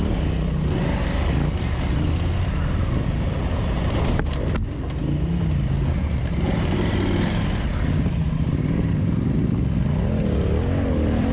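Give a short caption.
Parallel-twin adventure motorcycle engine revving up and falling back again and again as the bike rides off-road.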